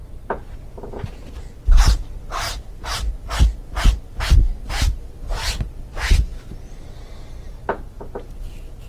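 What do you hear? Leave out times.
Trading-card pack being handled at a table.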